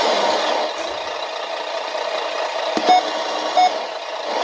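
Simulated truck engine sound from a GT Power sound and light module, playing steadily through its small speaker. About three seconds in come two short beeps, under a second apart.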